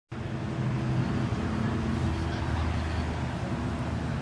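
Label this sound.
car engine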